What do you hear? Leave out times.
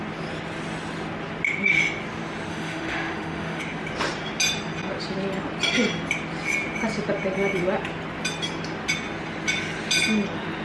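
Forks clinking and scraping against bowls as people eat, in irregular, scattered clinks.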